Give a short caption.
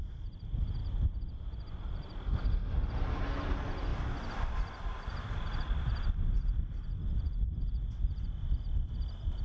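Wind buffeting the microphone in uneven gusts.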